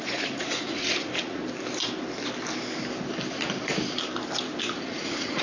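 A person chewing and biting into a bacon cheeseburger: a run of small wet mouth clicks and smacks, the sharpest about two seconds in.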